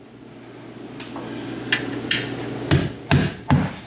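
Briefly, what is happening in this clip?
Claw hammer driving nails through metal F&J ceiling trim into a wooden backer board.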